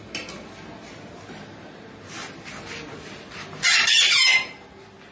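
Blue-and-gold macaw giving one loud, harsh squawk about three and a half seconds in, in three quick pulses, with a few fainter squawks earlier.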